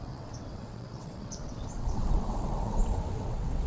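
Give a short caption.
Outdoor nature ambience: a steady high insect drone with scattered faint bird chirps.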